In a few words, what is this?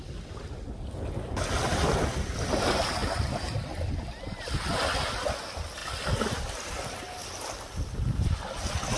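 sea waves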